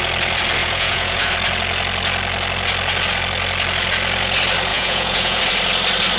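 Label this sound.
skid steer engine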